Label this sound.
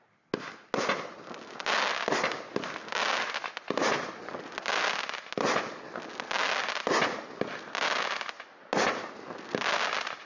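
fireworks cake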